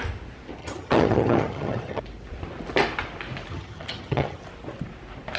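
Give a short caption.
Packing a suitcase: clothes being handled and laid into an open hard-shell case, with fabric rustling and scattered irregular knocks and thumps.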